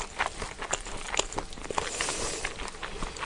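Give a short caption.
Close-miked chewing of a mouthful of egg fried rice topped with salted squid (ojingeo jeotgal): many small wet mouth clicks and soft crunches.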